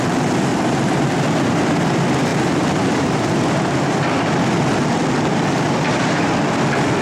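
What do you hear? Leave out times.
Many small go-kart engines running together in an indoor kart hall, a loud, steady drone.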